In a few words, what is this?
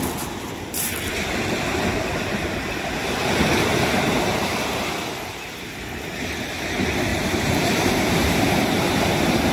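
surf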